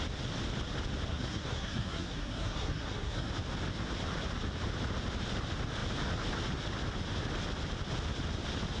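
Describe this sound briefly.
Steady, loud wind rushing over the microphone of a camera on a car driving at highway speed, with road noise from the moving car underneath.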